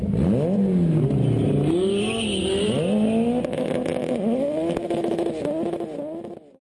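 Car engine accelerating hard down a drag strip, its pitch climbing and dropping back at each upshift, about five times. It cuts off suddenly near the end.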